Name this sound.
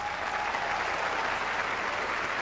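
applause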